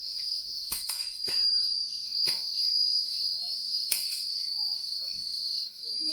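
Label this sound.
insect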